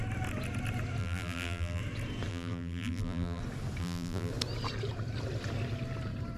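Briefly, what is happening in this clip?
Steady low hum of a bow-mounted electric trolling motor pushing a small fishing boat.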